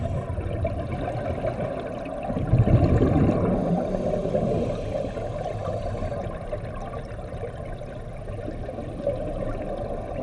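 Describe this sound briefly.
Open-circuit scuba divers' breathing heard underwater.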